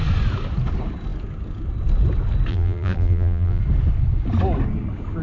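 Wind buffeting the microphone over the rush of sea water around the boat, a steady low rumble. A short voice sounds about four seconds in.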